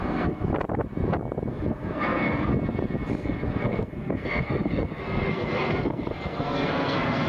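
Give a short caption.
Jet engines of a twin-engine airliner climbing out after takeoff and passing overhead: a loud, steady rushing noise.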